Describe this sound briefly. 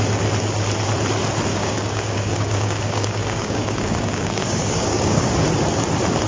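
Sea surf breaking and washing in over a rocky shoreline.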